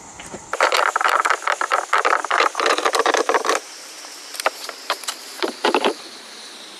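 Dry brush and loose stones crackling and crunching as a man moves among rocks and reaches into a crevice by hand. There is a dense run of crackles for about three seconds, then a few scattered snaps.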